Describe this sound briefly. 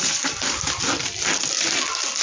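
Bubble wrap and plastic film crinkling and crackling as a parcel's wrapping is cut with scissors and pulled apart by hand, a steady run of small irregular crackles.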